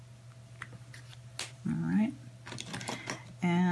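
Light taps and clicks of a colouring pencil being handled and set down, with one sharp click about one and a half seconds in, over a steady low hum; a woman's voice makes short sounds about two seconds in and again near the end.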